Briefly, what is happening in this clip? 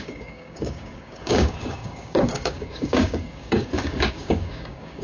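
Irregular sharp knocks and clicks from window-removal work on a boat: a screwdriver prying at the caulked edge of a window frame and plastic window trim being handled, about eight taps spread unevenly.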